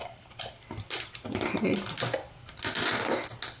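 Hands handling an upcycled plastic-bottle lantern covered in silver paper-plate cutouts and stick-on jewels, making a series of light, irregular clicks and taps as its top is seated back in place. A single spoken 'okay' comes in the middle.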